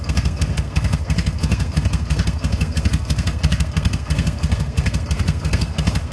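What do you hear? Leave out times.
Motorcycle engine running with a rapid, even firing pulse.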